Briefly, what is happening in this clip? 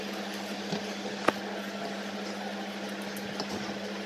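A steady low hum, with faint scattered clicks and scrapes of a small knife peeling the skin off a wax gourd.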